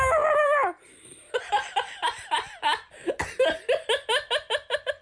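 A dog-like voice gives one wavering howl, then a fast run of short, high yips, three to four a second.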